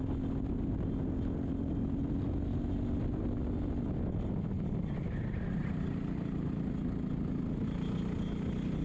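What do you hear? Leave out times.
Racing kart engine heard from on board, running hard at high revs with a steady, slightly wavering note.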